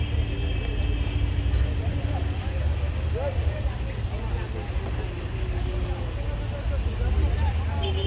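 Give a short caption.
Open-air riverside ambience.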